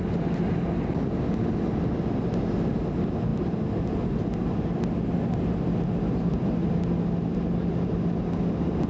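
Boeing 747 cabin noise: the steady roar of engines and rushing air, with a steady low hum underneath.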